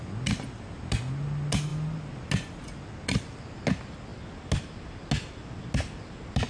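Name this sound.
wood chopping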